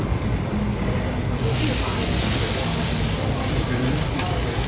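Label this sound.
griddle sizzle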